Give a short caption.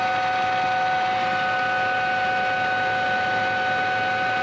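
Helicopter turbine engines and rotor transmission heard from inside the passenger cabin during takeoff and climb-out: a loud, steady whine of several pitches over a rushing noise.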